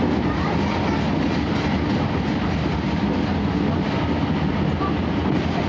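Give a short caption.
Steady running noise inside a 12-series passenger coach: wheels on the rails with a clickety-clack over the joints, under the constant hum of the SuHaFu 12 car's diesel generator engine.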